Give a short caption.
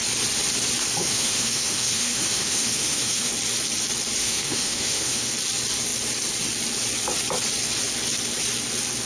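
Chopped green pepper and onion sizzling steadily in olive oil in a nonstick frying pan on medium heat, stirred with a spatula that clicks lightly against the pan a few times.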